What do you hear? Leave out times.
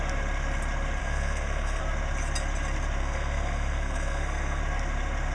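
Fire engine idling, a steady low hum.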